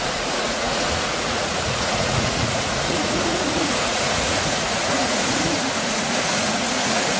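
Flooded creek rushing fast over its bed, muddy water breaking in standing waves and whitewater: a loud, steady rushing noise. The creek is running in flash flood after heavy rain.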